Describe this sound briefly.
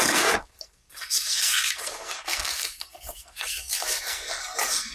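Velcro flap on a nylon padded lens case being pulled open with rasping rips.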